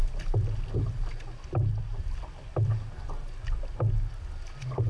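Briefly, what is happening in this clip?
Outrigger racing canoe under way with the crew paddling: water rushing and slapping against the hull.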